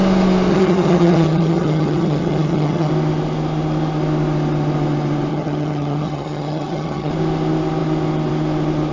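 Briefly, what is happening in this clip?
2019 Honda CB650R's 649 cc inline-four running through its stock exhaust, heard from under the seat while riding.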